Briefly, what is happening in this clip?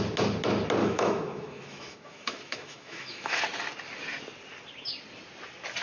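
Hammer fastening black plastic lattice to a wooden porch post.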